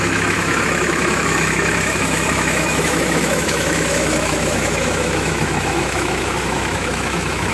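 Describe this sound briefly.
Powertrac tractor's diesel engine running steadily while it pulls a rotary tiller through wet, muddy ground.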